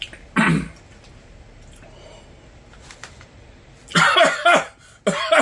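A man coughing and clearing his throat while eating a hot mustard tortilla chip: one short throaty sound about half a second in, then two harsher coughs near the end. The mustard's heat is catching in his throat and nose.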